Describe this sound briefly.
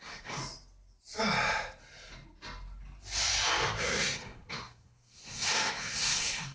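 A man's heavy effort breathing while bench pressing a barbell.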